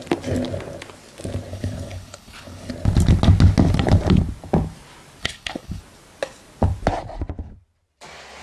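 Ingredients being tipped into a plastic food-processor bowl: a run of irregular knocks and thuds as powdered sugar and butter cubes land in it, loudest about two and a half to four and a half seconds in and thinning to separate clicks. Near the end it cuts abruptly to a steady faint hiss.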